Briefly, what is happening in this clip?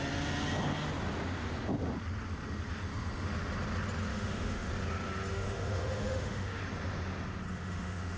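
Rotax two-stroke kart engine running on the throttle.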